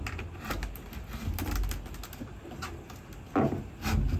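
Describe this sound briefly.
Small screwdriver worked along the plastic seam of a Starlink dish's housing, prying it apart: faint, irregular clicks and scraping of metal on plastic, with soft handling bumps.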